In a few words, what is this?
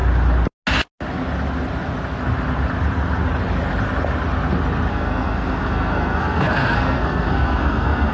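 bus engine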